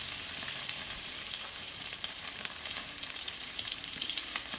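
Thick dry-aged ribeye steak searing on a grill grate over a charcoal chimney starter: steady sizzling of meat and fat, with frequent sharp crackles and pops.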